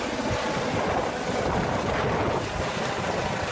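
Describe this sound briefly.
Helicopter taking off and climbing overhead.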